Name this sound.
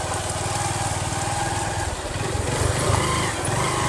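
motorcycle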